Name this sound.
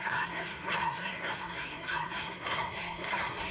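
spoon stirring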